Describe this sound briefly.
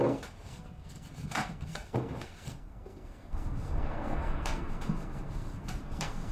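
Knocks and clatter of objects being handled and set down on a wooden workbench.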